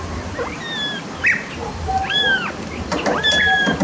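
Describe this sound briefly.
Grey-headed woodpecker pecking and probing at weathered wooden roof boards: irregular clusters of sharp taps, with short chirps and whistles of birds in the background.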